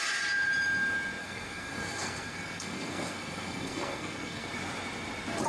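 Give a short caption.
Metal knocks that ring, as steel roller tubes are handled in a steel machine frame.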